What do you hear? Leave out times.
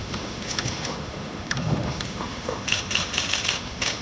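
Camera shutters clicking here and there, some in quick runs of several clicks, over a faint low room murmur.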